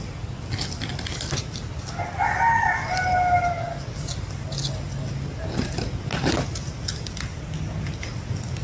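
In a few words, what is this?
rooster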